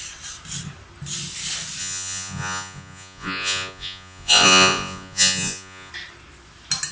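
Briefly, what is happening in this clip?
A knife blade scraping around the inside rim of a stainless steel plate, loosening a steamed kinnathappam. It goes as soft intermittent rasping.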